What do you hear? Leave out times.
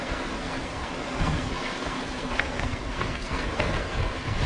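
Wind buffeting the microphone of a handlebar-mounted action camera while a mountain bike rolls over a gravel track, with tyre crunch and small rattles of the bike throughout.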